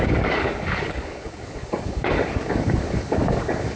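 Fireworks going off: a sharp bang right at the start, another about one and a half seconds in, and a few smaller pops near the end.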